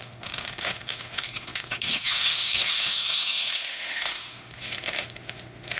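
Clear plastic packaging crinkling and crackling as small toy packs are handled, in scattered bursts, loudest in a longer stretch from about two to four seconds in.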